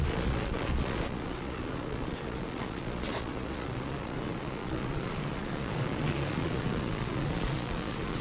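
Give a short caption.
Outdoor garden ambience.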